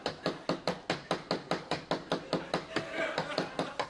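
Homemade 'stress machine' gadget being pounded by a fist on a desk: rapid, even knocking at about five or six blows a second.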